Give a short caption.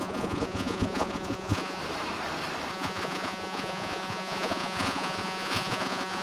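Surf and wind rushing on the microphone, with a motorboat running through the waves.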